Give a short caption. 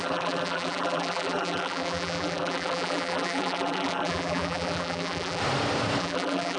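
Sleeper express train pulling into a station platform: an electric locomotive and its Series 24 type 25 blue-train sleeping cars rolling slowly past, a steady noise of wheels and running gear.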